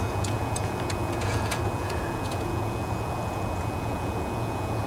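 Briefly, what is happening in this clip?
Channel-lock pliers clicking on the engine's oil drain valve fitting as it is worked tighter.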